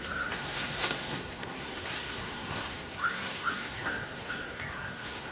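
A quick run of short squeaky animal calls about halfway through, each note rising and falling, after a few brief scuffing noises near the start.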